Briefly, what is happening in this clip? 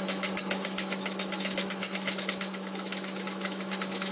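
Stick-welding arc crackling and hissing over a low electrical hum.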